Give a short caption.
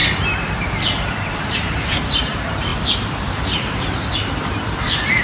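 Several small birds singing and chirping, with quick repeated chirps and short warbling phrases, over a steady low background hum.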